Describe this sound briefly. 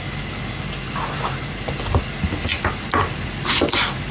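Kitchen knife cutting an eggplant on a plastic cutting board: scattered, irregular knife strokes knocking on the board.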